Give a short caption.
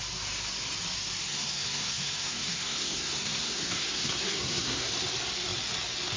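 Märklin 3021 HO-scale model diesel locomotive running with a train of coaches on three-rail track: a steady hissing whir of its motor and wheels on the rails.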